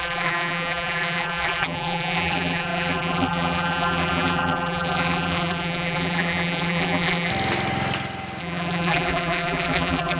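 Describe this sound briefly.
Wheel Horse garden tractor's small engine running steadily.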